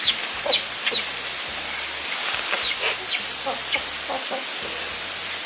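Chickens clucking, with short high falling calls repeating irregularly over a steady hiss.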